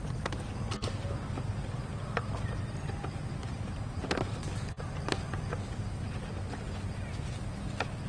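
Macaques' footsteps in dry leaf litter: a few scattered sharp clicks and crackles over a steady low hum.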